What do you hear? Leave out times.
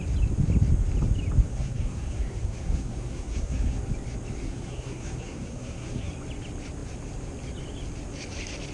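A topwater frog being worked across the water from a kayak.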